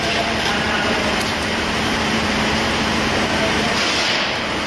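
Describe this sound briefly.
Steady hum and hiss of workshop background noise.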